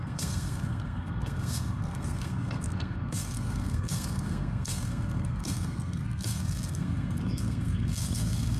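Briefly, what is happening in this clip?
Small hatchet chopping thin dry brushwood.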